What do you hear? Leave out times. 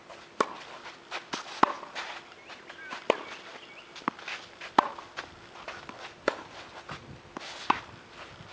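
Tennis rally on a hard court: a steady run of sharp pops from balls struck by racket strings and bouncing on the court, with scuffing shoe steps between them.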